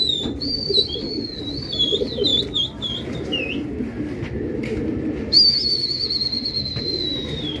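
High, clear whistles: a warbling, wavering run for the first few seconds, then one long whistle that falls slightly in pitch, and a short rising whistle near the end. A low background din runs underneath, with a few sharp claps shortly before the end.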